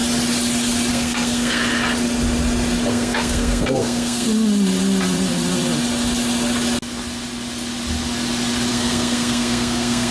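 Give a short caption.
Pork belly sizzling as it grills: a steady frying hiss over a constant low hum.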